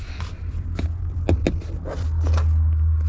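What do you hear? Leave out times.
Hands rubbing the cloth upholstery and handling the fold-down rear centre armrest of a Renault Megane 2: rustling, scraping and sharp plastic clicks and knocks, over a low steady hum.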